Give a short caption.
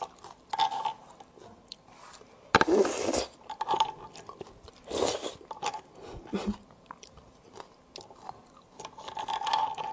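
Close-miked eating sounds: a small metal spoon scraping and clicking against split roasted beef marrow bones as the marrow is scooped out, with chewing in between.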